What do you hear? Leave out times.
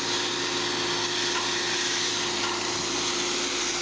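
Carrier central air-conditioner outdoor condensing unit running: the condenser fan and compressor give a steady hum with a constant tone. Its condenser coil has just been hosed down, which the owner says quieted the compressor by lowering the head pressure.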